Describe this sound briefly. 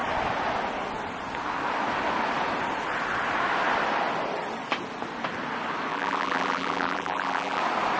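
Steady street traffic: cars and SUVs driving past one after another.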